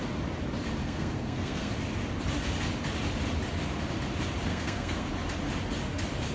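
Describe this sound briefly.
An R160 subway car running at speed on elevated track, heard from inside the car: a steady rumble of wheels and running gear.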